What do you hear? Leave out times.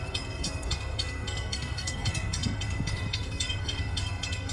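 Amtrak passenger train's diesel locomotive approaching, its low engine rumble growing steadily louder. Bells ring over it.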